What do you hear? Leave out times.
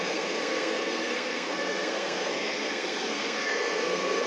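Hand-held hair dryer blowing steadily while drying bangs: an even rushing noise with a faint steady whine above it, swelling and easing slightly.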